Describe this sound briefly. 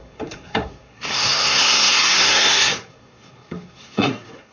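Cordless drill run in three short bursts drilling into aluminium angle, its whine rising and falling, between scattered knocks of the metal being handled.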